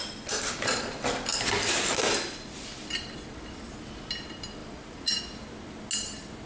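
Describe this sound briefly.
Hands rustling and crinkling packaging: paper manuals, a plastic parts bag and a cardboard box, in irregular bursts. Later the bursts give way to sparse small clicks and light clinks.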